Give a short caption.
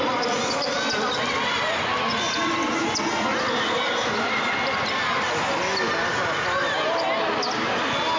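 Busy indoor volleyball hall ambience: a steady babble of many players' and spectators' voices, with repeated sharp smacks of volleyballs being played and bouncing on the courts.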